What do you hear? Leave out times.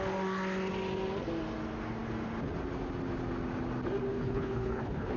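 McLaren MP4-12C Spider's twin-turbocharged V8 running at highway speed, heard from the open-top cabin under heavy wind and road noise; the engine note holds steady pitches that shift up and down a few times.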